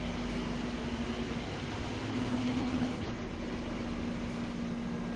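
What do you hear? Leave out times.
Scania bus's diesel engine and cooling fan running, heard from inside the passenger saloon: a steady hum whose pitch rises and falls with engine speed.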